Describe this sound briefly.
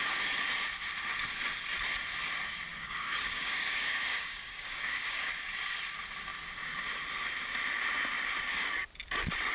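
Hiss and scrape of snow under a rider sliding and carving down a groomed slope, rising and falling with each turn, with some wind on the camera's microphone.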